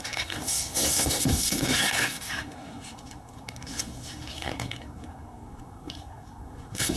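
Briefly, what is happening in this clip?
A sheet of origami paper being folded and creased by hand: irregular rustling and crinkling, with short sharp strokes as fingers press along the folds.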